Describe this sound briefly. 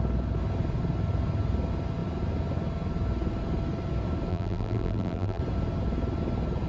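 Tour helicopter's turbine engine and rotor running steadily, heard from inside the cabin, with a low rumble and a steady whine.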